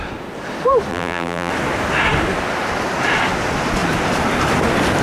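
Surf washing up a sandy beach, a steady rush that slowly grows louder, with wind on the microphone. Two short rising-and-falling calls sound at the start and about a second later.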